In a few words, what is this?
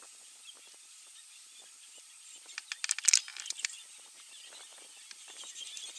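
twigs snapping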